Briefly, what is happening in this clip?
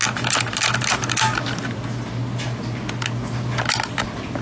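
Sharp, irregular plastic clicks from a Kodak M38 toy film camera being handled, its flash switch flicked on and off. The owner is testing a flash that he suspects is broken.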